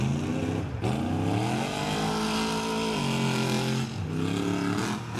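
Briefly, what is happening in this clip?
Engine of a stripped-down pickup arena truck revving hard as it spins in the dirt: several quick rises in pitch.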